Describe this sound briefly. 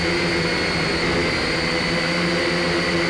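Syma X5C quadcopter's four small motors and propellers whining as it flies, heard up close through its onboard camera. The pitch keeps wavering up and down.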